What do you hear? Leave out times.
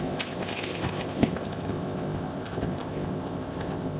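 Steady wind rushing across the microphone on open water, with small waves lapping against the boat and a few faint knocks.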